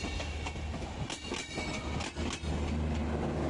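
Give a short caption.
Padma Express intercity passenger coaches passing close by, their steel wheels clattering rapidly and unevenly over the rail joints.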